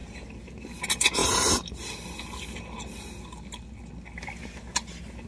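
Instant noodles slurped from a cup: a short slurp at the start and a louder one about a second in, then quieter chewing. Near the end, a couple of sharp clicks as wooden chopsticks knock against the paper cup.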